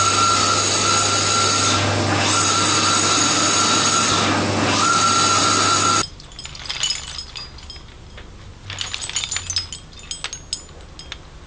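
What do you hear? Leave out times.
Large-format inkjet printer printing.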